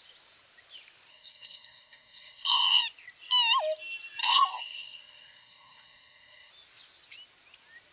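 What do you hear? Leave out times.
Pheasant-tailed jacana calling.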